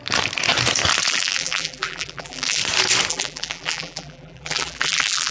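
Crumpled paper wrapping crinkling and rustling as hands pull it open to unwrap a parcel, in three bursts with short pauses between.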